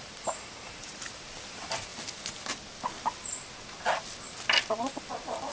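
Rhode Island Red chickens clucking quietly, short scattered clucks that become busier near the end.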